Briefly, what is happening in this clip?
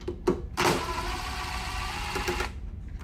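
Cordless drill-driver with a hex bit backing out the Allen head screws on the jet ski's air filter covers: a few short bursts.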